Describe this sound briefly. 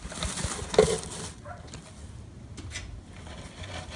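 Rabbit moving about in a straw-lined wooden nesting box: faint rustling of straw.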